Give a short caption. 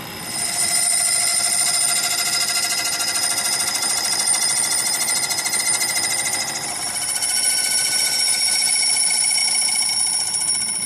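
Lathe cutting tool squealing against the face of a steel gear spinning in the chuck: a loud, high ringing of several pitches.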